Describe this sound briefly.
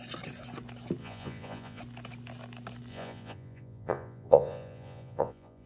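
Seasoned flour being stirred in a stainless steel bowl, with a few sharp clinks of a utensil against the metal.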